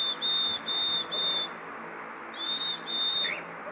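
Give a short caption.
Lutino cockatiel whistling: a quick run of short, level, high-pitched notes.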